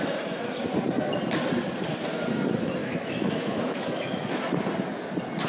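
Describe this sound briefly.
Badminton rackets striking the shuttlecock in a rally.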